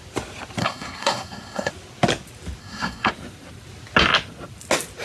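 Tarot cards being shuffled and handled by hand: a string of soft, irregular clicks and taps, the loudest about four seconds in.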